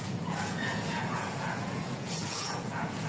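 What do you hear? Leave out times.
A dog making faint sounds.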